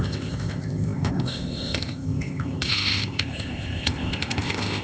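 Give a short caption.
Engine of an old four-wheel-drive jeep running, heard from inside its cabin.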